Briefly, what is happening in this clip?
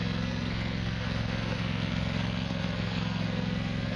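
John Deere X155R ride-on mower's Briggs & Stratton engine idling steadily, its note unchanging throughout.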